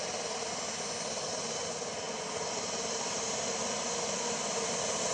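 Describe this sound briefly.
Radio-controlled F-16 model's miniature jet turbine starting up.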